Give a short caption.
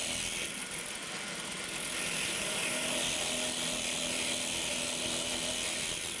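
Drill press running with a Lasco diamond core drill cutting a hole in a submerged glass wine bottle. The cut goes in repeated intervals.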